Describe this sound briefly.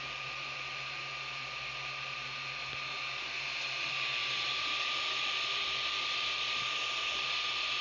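Creality Ender FDM 3D printer running mid-print.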